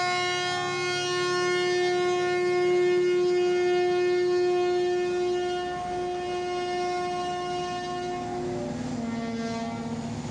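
A heavy truck's air horn sounding one long, loud blast on a single note for about nine seconds, then switching to a lower note.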